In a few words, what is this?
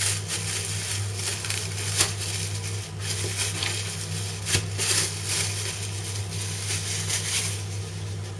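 cling film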